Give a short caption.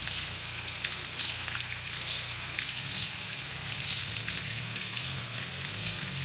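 Steady rain falling, with frequent short ticks of single drops landing.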